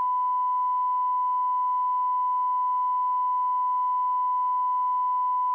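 Broadcast line-up test tone: a single steady beep at one pitch, held without change.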